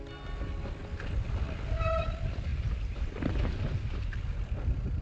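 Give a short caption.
Wind buffeting an action camera's microphone as a mountain bike rolls over grassy, stony ground, with scattered knocks and rattles from the bike.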